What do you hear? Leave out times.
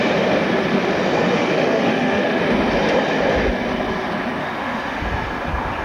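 Diesel trains passing close by: engine running under power together with the noise of the wheels on the rails.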